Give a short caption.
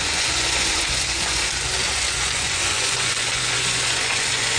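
Shredded cabbage frying in a little oil in a frying pan.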